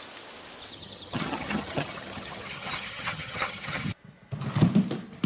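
Quadruped robot dog splashing through shallow puddle water, with irregular splashes and footfalls, after a second of steady hiss. It cuts off suddenly just after four seconds and gives way to low, pulsing thumps.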